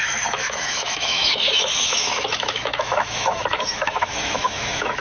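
Fireworks crackling: a dense, rapid run of small pops and crackles with no big booms.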